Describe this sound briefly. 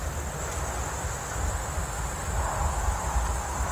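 Insects droning in one steady high-pitched band.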